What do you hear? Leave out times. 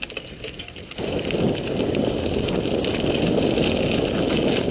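Mountain bike riding over a dry dirt and rocky trail: tyres crunching, with scattered clicks and rattles from the bike.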